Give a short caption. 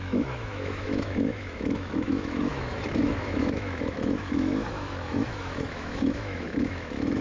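Off-road motorcycle engine revving up and down again and again, the throttle opened and closed in quick bursts, loud throughout.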